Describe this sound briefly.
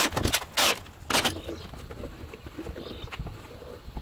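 Woodworking at a bench: a few sharp knocks of wood and tools.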